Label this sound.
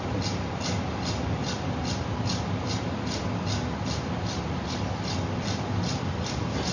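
kitchen knife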